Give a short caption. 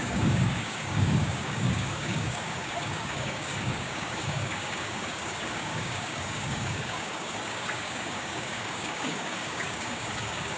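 Heavy rain pouring onto tiled paving, a steady loud hiss.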